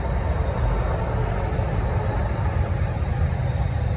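Small tabletop water fountain running: a steady rush of falling water with a low rumble underneath.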